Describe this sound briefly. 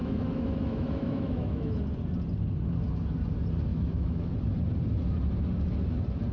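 Bus engine heard from inside the cab, pulling along a dirt road.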